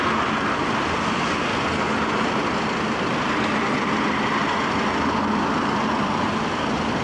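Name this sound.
road traffic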